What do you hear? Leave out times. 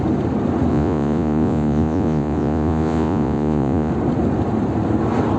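Steady road and engine noise inside the cabin of a moving car: a continuous low rumble of tyres and engine at cruising speed.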